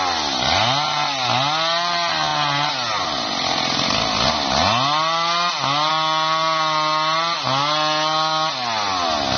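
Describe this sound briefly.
Stihl chainsaw cutting through a felled tree trunk. The engine revs up and drops back again and again.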